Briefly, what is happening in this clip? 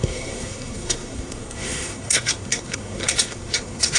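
Metal spanner clinking and clicking on the bolts of an Emotator rotator's cast housing as they are nipped up.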